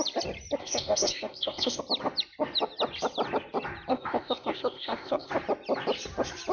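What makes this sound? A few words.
chicken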